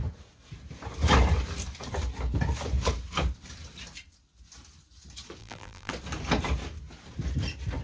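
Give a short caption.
Split firewood being stacked by hand, pieces of wood knocking and clunking against each other as they are set onto the pile, in irregular bursts of thuds.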